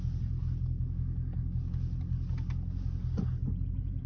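Dodge Charger SRT 392's 6.4-litre HEMI V8 heard from inside the cabin while driving: a steady low drone, with a few faint clicks about two to three seconds in.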